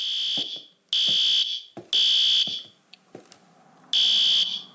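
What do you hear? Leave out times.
Fire alarm sounding the evacuation pattern.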